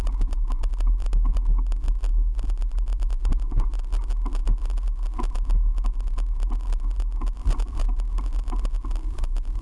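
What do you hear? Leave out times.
Mountain bike ride heard through heavy wind rumble on the microphone, with frequent small rattles and knocks as the bike rolls over a paved path and a bumpy grass-and-dirt trail.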